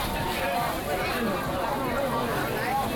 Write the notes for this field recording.
Walking in the traditional market, Walking in the alley